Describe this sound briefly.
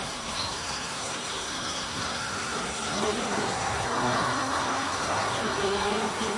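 Outdoor ambience with small birds chirping on and off throughout over a steady background hiss, and faint distant voices.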